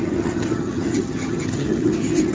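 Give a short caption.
Pencil writing on a workbook page: faint, short scratching strokes as letters are written one after another.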